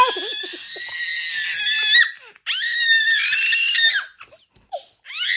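A baby squealing with delight: three long, high-pitched squeals, the second beginning near the middle and the third near the end.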